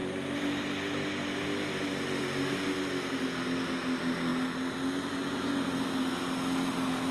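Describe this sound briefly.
Pro Stock diesel pulling tractor's engine at full power under load as it drags the weight sled down the track.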